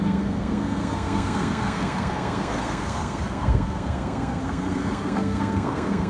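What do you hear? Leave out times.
New Holland LX665 Turbo skid steer loader's turbo diesel engine running steadily, with a few sharp knocks from the loader arms and bucket being worked.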